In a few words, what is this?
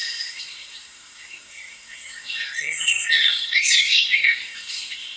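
songbird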